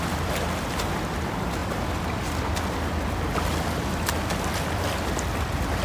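Poolside water sounds: light, scattered splashes of a swimmer's arm strokes and finned kicks over a steady low rumble.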